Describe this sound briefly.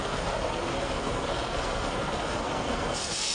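A sawmill's large circular head saw running with a steady hum.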